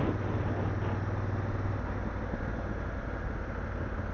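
Motorcycle engine running at road speed with wind and road noise, heard from the rider's own bike. A steady low hum from the engine drops away about one and a half seconds in.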